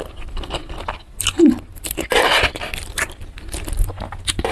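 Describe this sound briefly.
Close-miked chewing and biting of a mouthful of stir-fried seafood kwetiau (flat rice noodles), with irregular crunchy clicks throughout.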